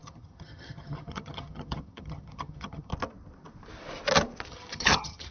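A hand tool and rubber windshield gasket being worked against the glass edge: small clicks and scrapes, then several louder rubbing strokes with short squeaks near the end.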